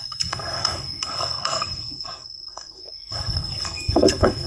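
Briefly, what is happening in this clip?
Eating at close range: chopsticks tapping against a small ceramic bowl.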